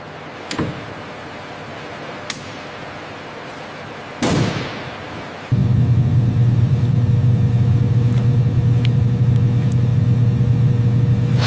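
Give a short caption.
A short whoosh and a few faint clicks.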